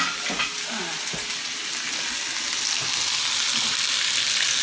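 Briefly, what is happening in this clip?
Chicken pieces frying in oil in a pan.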